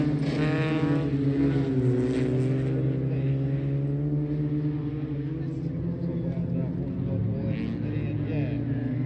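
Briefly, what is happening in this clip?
Race car engine running hard at high revs on a gravel track, its pitch rising and falling again and again with throttle and gear changes.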